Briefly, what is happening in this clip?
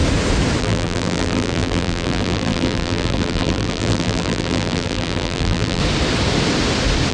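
Ocean surf breaking and washing up a sand and rock beach, a continuous rushing.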